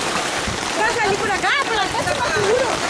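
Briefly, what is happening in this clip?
Steady rain hiss over floodwater.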